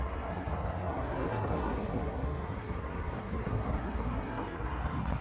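Steady outdoor rumble of wind buffeting the microphone over a continuous roar of engine noise from the road and airfield.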